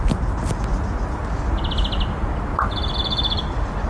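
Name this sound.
birdsong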